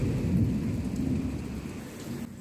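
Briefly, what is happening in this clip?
Heavy rain pouring steadily onto a paved, flooded parking area.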